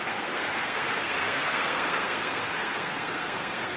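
Water spilling over a small river weir, a steady rushing sound close by.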